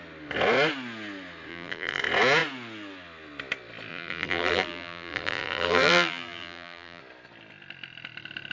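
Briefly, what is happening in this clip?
Malaguti F12 scooter's tuned two-stroke engine.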